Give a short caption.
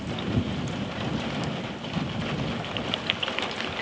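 Steady rain falling on a soaked swamp.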